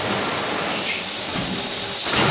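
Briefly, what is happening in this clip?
Illig UA150 vacuum forming machine running: a loud, steady rush of air and hiss.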